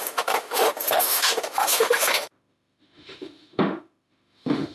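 A cardboard shipping carton being cut and torn open: about two and a half seconds of rapid tearing and crackling, then after a pause a few short scuffs and thumps as the cardboard flaps are folded back and the box inside is handled.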